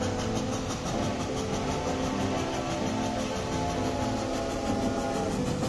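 Reading & Northern 4-8-4 steam locomotive 2102 working past close by, its exhaust beating quickly and evenly at about six chuffs a second, with steady tones mixed in underneath.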